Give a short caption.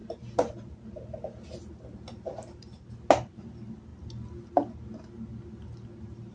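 Small plastic toy balls being handled and set down on a wooden tabletop: a few sharp knocks at irregular intervals.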